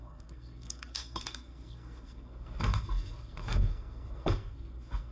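A quick run of sharp clicks about a second in, like computer keyboard or mouse clicks. Then several heavier knocks and bumps of things being handled on a desk, the loudest near the middle.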